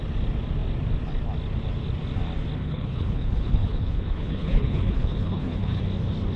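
Large John Deere tractor running steadily under load as it pulls a tillage implement through corn stubble: a steady low engine rumble.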